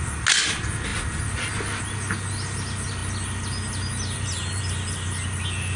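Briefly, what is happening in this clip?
Three shots from a .300 Blackout rifle firing subsonic 178-grain ELD-X handloads, which are too slow for a bullet crack.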